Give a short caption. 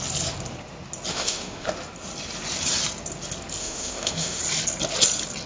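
Raw long-grain rice poured from a steel bowl into a pot of hot spiced water, the grains falling in repeated bursts with a soft hissing patter.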